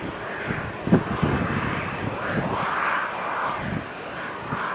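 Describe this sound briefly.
Airbus A320's CFM56 jet engines on final approach, a steady rushing jet noise that grows louder and gains a sharp high hiss as the airliner closes in over the runway.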